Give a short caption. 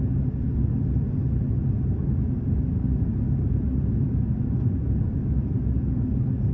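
Steady low rumble of an airliner's engines and rushing air, heard from inside the passenger cabin on approach to landing.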